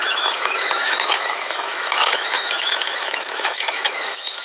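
Sharp clicks and taps of hand-assembly: a wooden Z-axis carriage with bearings being fitted onto steel guide rods and handled, the loudest clicks about one and two seconds in. Faint high chirping runs underneath.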